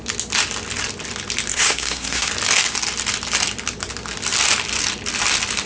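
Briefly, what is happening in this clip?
Small clear plastic bags of diamond-painting beads crinkling as they are handled, in irregular bursts.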